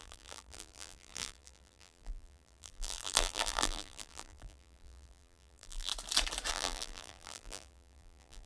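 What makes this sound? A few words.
card pack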